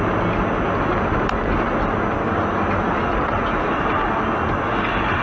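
Steady road and engine noise of a moving car, heard from inside the cabin on a dash cam, with two sharp clicks about two seconds apart.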